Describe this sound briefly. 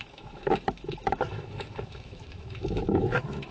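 Underwater noise picked up by a camera in a waterproof housing.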